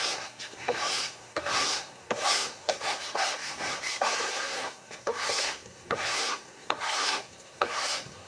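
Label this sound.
scraper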